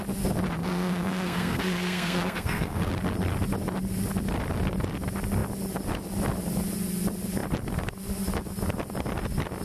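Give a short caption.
Motors and propellers of a Xugong V2 multirotor drone humming steadily, wavering slightly in pitch, heard from its onboard camera during a slow, low hover.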